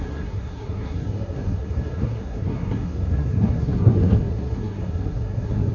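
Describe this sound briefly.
Queensland Rail NGR electric train heard from inside the carriage while moving.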